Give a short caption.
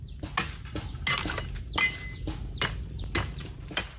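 A blade chopping bamboo.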